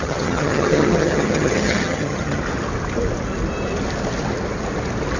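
Steady wind noise rumbling on the microphone, an even outdoor hiss with no distinct events.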